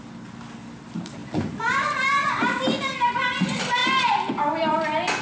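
Children's high voices talking and calling out together, starting about one and a half seconds in after a quieter stretch, with a brief knock near the end.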